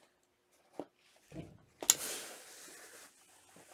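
A light click and a soft knock, then about halfway a sudden hiss that fades over a second or so: a steam iron being set onto the fabric and letting out steam as a mask seam is pressed.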